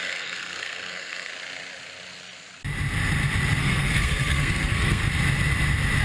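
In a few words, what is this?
airplane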